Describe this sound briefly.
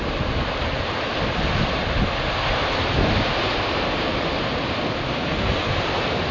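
Sea surf washing steadily on the shore, with wind buffeting the microphone in low, uneven gusts.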